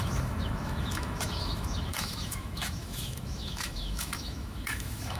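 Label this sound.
bird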